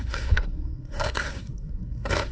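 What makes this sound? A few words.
scraping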